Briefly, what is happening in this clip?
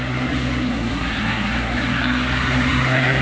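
John Deere compact tractor engine running.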